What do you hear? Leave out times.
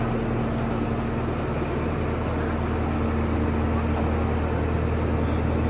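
Sonalika Tiger tractor's diesel engine running steadily as the tractor is driven up onto a truck bed.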